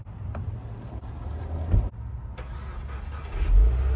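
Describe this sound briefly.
Subaru WRX's turbocharged flat-four engine cold-starting after sitting unused for over two months in the freezing cold.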